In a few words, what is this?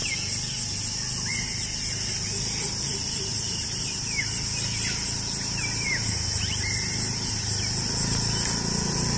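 scooter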